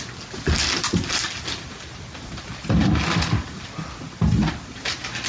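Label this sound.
snack bag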